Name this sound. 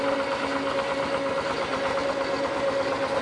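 engine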